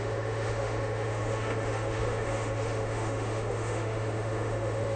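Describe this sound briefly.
Steady machine hum with a low drone and a higher steady tone, with a cloth rubbing and wiping over a bare 3D-printer bed.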